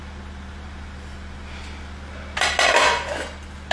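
Plates and cutlery clattering on a glass dining table: a quick run of clinks about two and a half seconds in, the loudest part, then one more knock near the end.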